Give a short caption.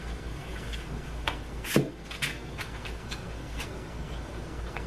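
Scattered small clicks and wet handling sounds of a seafood boil being eaten at the table: shrimp shells peeled and food picked over.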